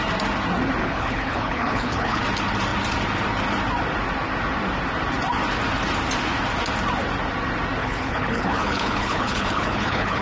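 Conveyor donut fryer at work, making a steady running noise with a faint low hum as donuts fry in its oil. Scattered light clicks, with one sharper click about five seconds in.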